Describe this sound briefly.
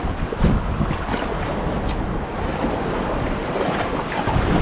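Wind buffeting the microphone over waves washing on the shore, with a few faint clicks.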